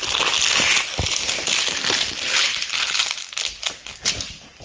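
Crinkling and rustling as beagle puppies scuffle in a fabric dog bed and chew and tug at a corduroy plush toy, in a quick irregular patter that grows quieter near the end.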